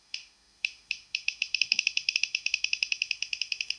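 A handheld RAYSID gamma spectrometer chirping once for each detected count. A few scattered chirps come first, then a rapid, steady run of about ten short, high chirps a second as it rests on the radioactive thorium glass pendant.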